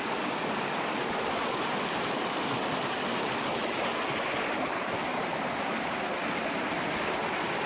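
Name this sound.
stream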